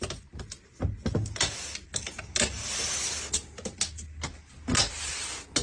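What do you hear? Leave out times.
A suction-cup circle glass cutter's wheel scoring sheet glass.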